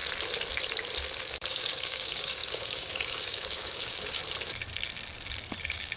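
Semolina-and-rice-flour-coated pomfret deep-frying in hot oil in a wok: a dense, steady sizzle and crackle. It drops to a fainter crackle a little over four seconds in.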